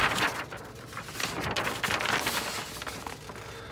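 A printed paper instruction sheet being handled and turned to another page: rustling and crinkling, loudest at the start and again around the middle.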